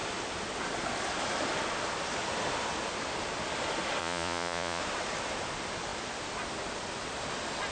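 Steady, even rushing noise of wind and open sea water, with no distinct splashes standing out.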